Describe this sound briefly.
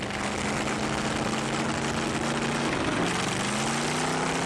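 Carbureted car engine running on choke just after a cold start, having sat parked through the winter.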